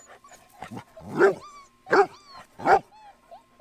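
A dog barks three times, about two-thirds of a second apart, with short high whines in between and after.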